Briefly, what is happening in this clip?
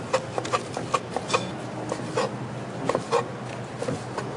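Kitchen knife chopping steamed Korean blood sausage (sundae) on a wooden cutting board.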